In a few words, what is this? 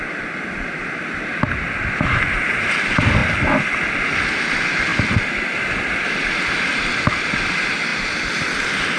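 ocean surf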